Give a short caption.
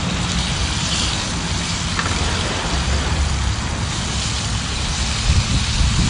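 Wind rumbling on the microphone and small waves washing on the shore, over the hiss of a portable butane stove with fish frying in butter in the pan.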